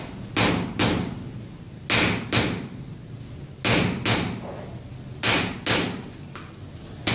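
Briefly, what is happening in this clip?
A green stick struck repeatedly against the sole of a bare heel.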